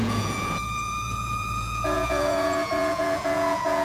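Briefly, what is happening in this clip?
Fire engine on an emergency run, heard from inside the cab over the engine's running: its siren winds slowly down, a series of short air-horn blasts sounds over it.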